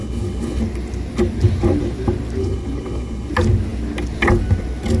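Slime being squeezed and kneaded by hand, giving irregular small clicks and pops over a low rumble of handling noise.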